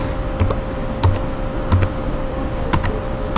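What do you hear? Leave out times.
Typing on a computer keyboard: faint, irregular key clicks over a faint steady hum.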